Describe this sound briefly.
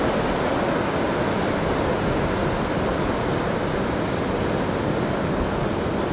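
Heavy ocean surf breaking, heard as a steady, continuous wash of white-water noise without distinct single crashes.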